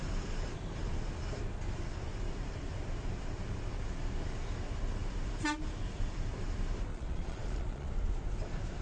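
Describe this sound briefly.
Steady engine and road noise inside an intercity bus cabin at highway speed.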